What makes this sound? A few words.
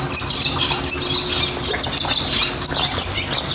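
bird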